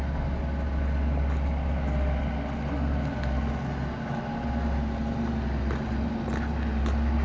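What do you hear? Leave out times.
Low, steady rumble of the vehicle carrying the camera as it moves slowly over a rough dirt street, with a few sharp clicks and rattles.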